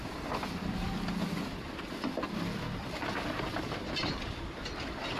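Small boat's outboard motor running steadily under wind and water noise, with a few sharp knocks and clatters as the gill net runs out of its bin over the boat's side.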